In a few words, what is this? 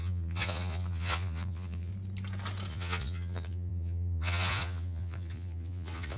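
clinking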